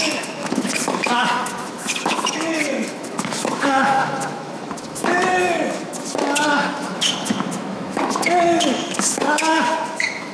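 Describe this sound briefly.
Tennis rally on an indoor hard court.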